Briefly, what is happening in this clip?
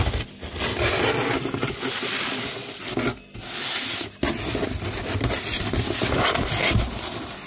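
Cardboard box flaps rustling and scraping as they are handled and lifted.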